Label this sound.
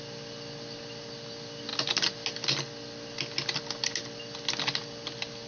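keyboard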